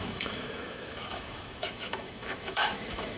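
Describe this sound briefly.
Scattered light clicks and rubbing of small plastic and metal parts as a model helicopter's plastic fuselage and tail case are handled and their screws tightened with a screwdriver, seating the plastic tail pin.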